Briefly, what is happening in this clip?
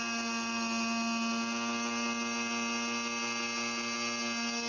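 Oscillating multi-tool with a round saw blade buzzing steadily as it makes a scribe cut in a poplar newel-post cover.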